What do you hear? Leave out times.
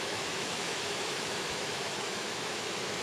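Steady rushing of a large waterfall: an even, unbroken hiss of falling water that keeps the same level throughout.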